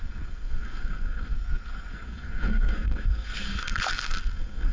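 Deep powder snow crunching and shifting around a buried snowboard, under low rumbling wind and handling noise on an action camera's microphone. A louder, hissing crunch of snow comes about three and a half seconds in.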